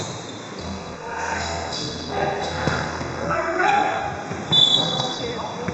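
A basketball bouncing on a hardwood gym floor during play, a few separate bounces in a reverberant hall, with a brief high squeak about five seconds in.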